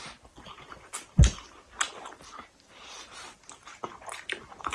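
People chewing and biting food eaten by hand, heard up close as a scatter of short clicks, with one loud thump about one and a half seconds in.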